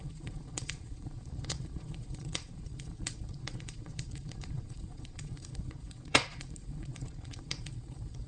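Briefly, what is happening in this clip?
Wood campfire crackling: many scattered pops and snaps over a steady low rumble of the flames, with three louder snaps spread through.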